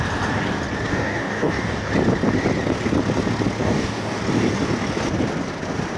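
Vehicle driving along a paved road: steady engine and road noise with a faint high whine, and a few knocks and rattles about one and a half to three seconds in.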